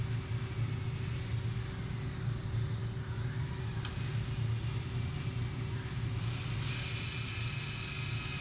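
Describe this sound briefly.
Steady low mechanical hum.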